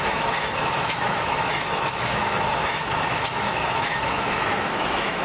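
Continuous charcoal carbonization machinery running, with its discharge screw conveyor and motor making a steady mechanical noise and scattered light clicks.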